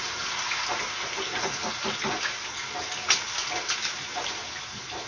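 Potatoes frying in oil in a pan, a steady sizzle, with light clicks of a utensil against the pan and one sharper click about three seconds in.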